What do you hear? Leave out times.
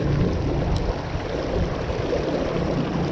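Shallow mountain trout creek rushing and splashing over cobbles in a riffle: a steady, even water noise.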